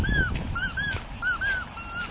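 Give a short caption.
Squeaky dog toy squeaked over and over.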